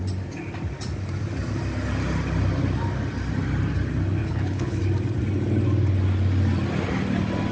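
A motor vehicle's engine running steadily, getting louder over the first couple of seconds and then holding, with a few light clicks near the start.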